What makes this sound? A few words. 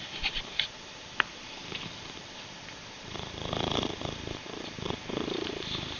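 cat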